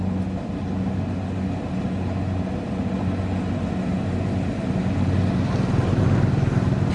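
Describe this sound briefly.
Kubota DC-70 combine harvester running steadily while cutting rice.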